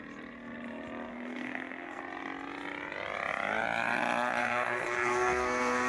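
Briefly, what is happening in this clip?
Engine and propeller of an aerobatic radio-controlled Extra NG model airplane in flight, one pitched motor note that keeps changing with the throttle.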